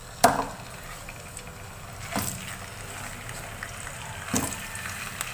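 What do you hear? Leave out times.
Raw bone-in chicken pieces dropped into oil in a nonstick wok.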